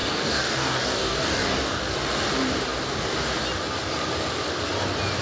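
Motorcycle engines running and revving continuously inside a steel-mesh globe of death, as the riders circle the sphere.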